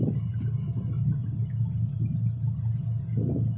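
Sea water sloshing and lapping against the rocks of a breakwater, in irregular splashes over a steady low rumble.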